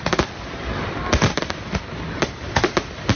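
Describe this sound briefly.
Aerial fireworks bursting in quick, irregular succession.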